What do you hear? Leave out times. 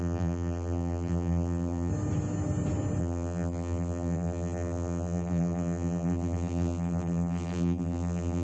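Z 20500-series (Z2N) electric multiple unit's traction equipment running over a steady rumble and hum.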